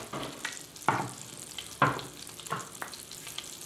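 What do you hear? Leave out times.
Floured cod fillet frying in olive oil and foaming butter in a pan.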